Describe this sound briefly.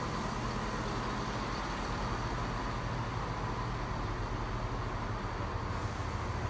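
An East Midlands Railway Class 170 Turbostar diesel multiple unit runs into the platform and stands with its diesel engines running.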